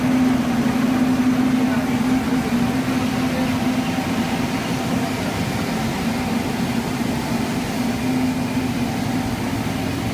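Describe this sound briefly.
Rubber hose extrusion and curing line running.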